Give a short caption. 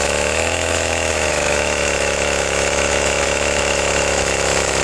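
Large Stihl chainsaw with a long bar running at high speed while cutting into a log, its engine pitch dipping briefly and recovering a few times as the chain takes load.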